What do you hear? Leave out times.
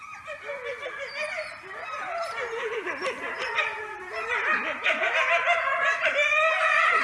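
Red wolves howling in chorus.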